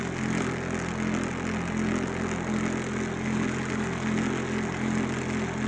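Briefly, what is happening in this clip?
Homemade pool ball polisher running steadily: its electric motor hums while the carpet-lined bucket oscillates and spins, rolling the pool balls around against the pad and each other.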